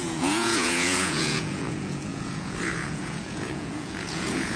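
MX1-class motocross motorcycles' engines revving around the track, several bikes at once; in the first second and a half the pitch rises and falls sharply as a rider works the throttle, then the engines run steadier and lower.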